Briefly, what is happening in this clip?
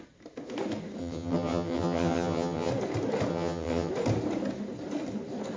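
Electric sewing machine stitching a seam through shirt fabric.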